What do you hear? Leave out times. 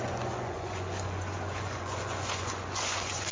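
Rustling footsteps through long grass.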